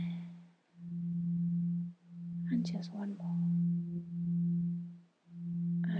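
A steady low pure tone that swells and fades in stretches of about a second and a half, like a meditation drone. About three seconds in there is a deep breath through the mouth.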